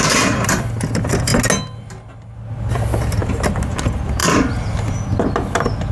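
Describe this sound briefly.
Wire letter cage clinking and rattling in scattered sharp clicks against a uPVC door's letterplate as it is handled and the letterplate's retaining screws are tightened back up.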